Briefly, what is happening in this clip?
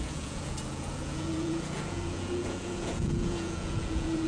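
SDLG wheel loader's diesel engine running and revving up and down as it drives with a loaded bucket and raises the boom, with bouts of clattering machinery noise.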